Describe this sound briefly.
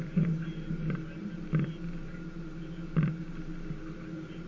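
Boat engine idling steadily, with irregular knocks and clicks over it.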